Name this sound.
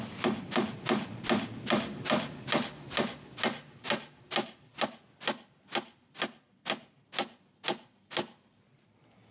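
hammer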